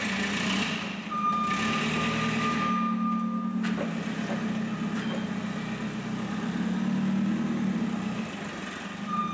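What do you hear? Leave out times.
Forklift engine running and revving up and down under load. Its reversing alarm beeps in three spells as it backs up.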